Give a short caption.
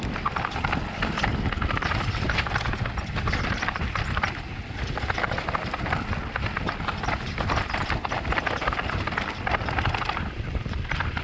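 Specialized Kenevo electric mountain bike riding fast down a rocky trail. The tyres knock and crunch over stone and the bike rattles in a dense stream of clicks, over a steady low rumble.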